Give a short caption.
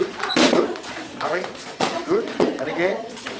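Boxing gloves striking leather focus mitts.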